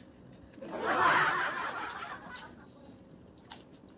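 Crisp pani puri shells cracking and crunching in short, sharp clicks as they are poked open and eaten by hand. A laugh runs from about a second in to nearly three seconds and is the loudest sound.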